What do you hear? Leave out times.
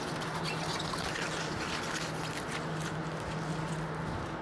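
Steady low hum of lab equipment.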